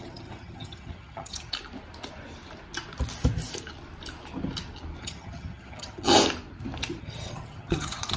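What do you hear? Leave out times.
Close-up eating sounds: irregular chewing, biting and tearing as chicken and fried fish are eaten by hand.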